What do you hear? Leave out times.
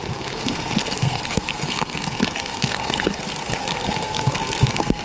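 Heavy wet snow pattering close to the microphone in many sharp, irregular ticks, over a faint steady hum.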